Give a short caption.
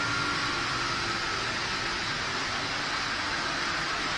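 Puffed-snack production line running: a steady, even machinery hiss from the extruder line's motors, conveyors and air handling, with faint constant hums underneath.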